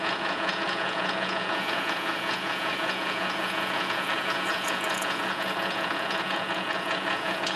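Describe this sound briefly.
Metal lathe running at a steady speed with an unchanging whine from its drive, while a thread is cut on a shaft with a single-point threading tool.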